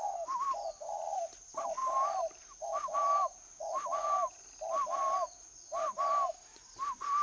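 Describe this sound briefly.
Spotted dove calling.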